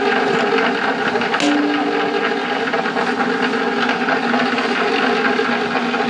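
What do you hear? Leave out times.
Cuisinart electric ice cream maker running, just switched on: a steady motor hum as the frozen canister turns against the mixing blade.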